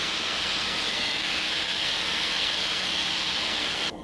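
Steady cockpit noise of a Tecnam P92 Echo Super light-sport aircraft in cruise: engine and airflow heard as an even hiss over a low hum, which cuts off abruptly at the end.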